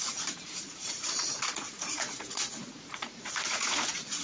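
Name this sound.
plastic sheeting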